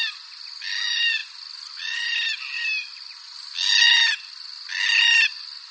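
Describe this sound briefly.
Forest red-tailed black cockatoo (karak) calls.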